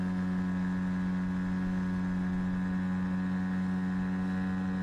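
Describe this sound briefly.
Motorboat engine running steadily at speed, a constant droning note with many overtones.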